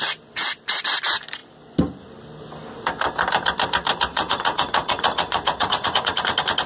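Several short hisses of aerosol contact cleaner sprayed through a straw into an amplifier's mode switch, then a single click. From about two and a half seconds in comes a rapid, even clicking, about eight clicks a second: the switch being worked back and forth to spread the cleaner through its contacts.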